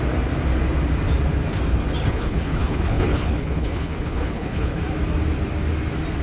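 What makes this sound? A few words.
bus engine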